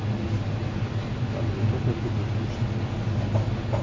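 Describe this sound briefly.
Steady low machinery drone with a constant hum, typical of kitchen ventilation or refrigeration equipment running.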